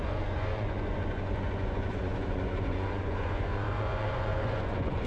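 A 50cc scooter engine runs steadily while the scooter is ridden at a constant speed. There is a loud low rumble, and the engine tone holds at one pitch without revving up or down.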